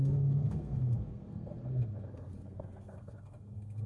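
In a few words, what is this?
car engine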